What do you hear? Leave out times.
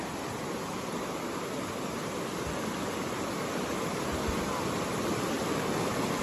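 River rapids rushing over rocks: a steady, dense wash of water.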